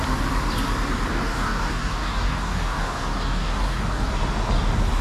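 Steady city street traffic noise with a low rumble, and a few faint short high chirps every second or so.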